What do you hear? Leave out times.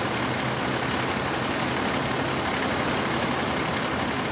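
A large vehicle engine idling steadily.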